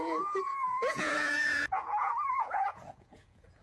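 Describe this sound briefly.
A dog whining and yelping in fright: a loud wavering cry that rises in pitch.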